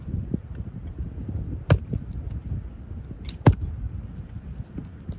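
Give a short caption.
Axe chopping a dry wooden branch lying on the ground.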